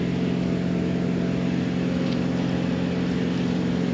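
An engine running steadily at a constant speed: an even, unchanging low hum.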